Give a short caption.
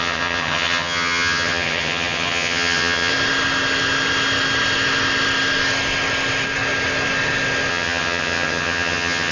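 Bee vacuum running steadily as its hose sucks up honeybees, with the bees buzzing.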